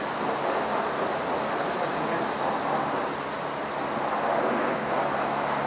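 Steady rushing hiss of a self-service car wash's high-pressure spray, with a low steady hum of the wash pump underneath.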